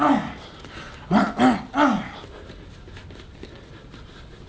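A man's short grunts as he throws punches while shadowboxing: three quick grunts near the start and three more about a second in. After that there is only faint room sound.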